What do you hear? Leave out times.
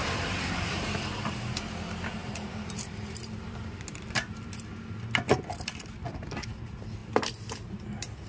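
Keys jangling and sharp metallic clicks as the key is turned in a Yamaha NMAX's fuel-tank filler cap lock and the cap is opened.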